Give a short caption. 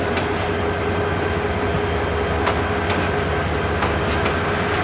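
Passenger train coaches rolling past close by: a steady rumble of wheels on rail, broken by irregular sharp clacks as the wheels cross the rail joints, with a steady tone running underneath.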